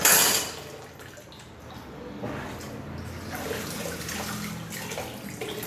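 Water splashing and sloshing as a metal stove burner grate is washed in soapy water, with a brief louder splash at the very start and softer steady water noise after it.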